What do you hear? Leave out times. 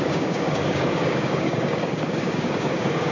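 Freight train of covered bogie hopper wagons rolling past close by: a steady noise of steel wheels on the rails, with a run of rhythmic clacks from the wheels over the rail joints.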